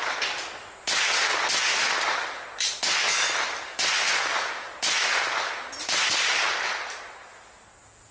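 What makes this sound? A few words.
rifle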